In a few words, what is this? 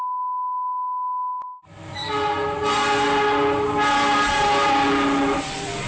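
train horn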